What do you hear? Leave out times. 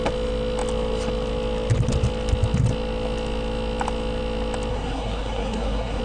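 Steady electrical mains hum from the recording chain.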